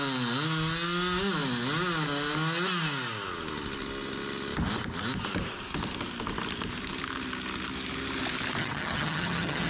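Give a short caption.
Two-stroke gas chainsaw felling a large pine.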